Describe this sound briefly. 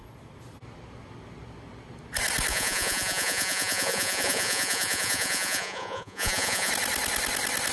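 Electric gel blaster firing on full auto.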